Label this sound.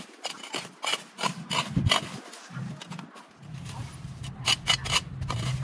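hand tool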